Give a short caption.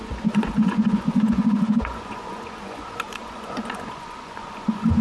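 Muffled underwater sound of a snorkeler breathing through the snorkel, picked up by a camera in its housing.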